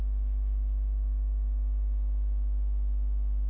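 Steady low electrical hum, like mains hum on a recording line, with fainter steady higher tones above it.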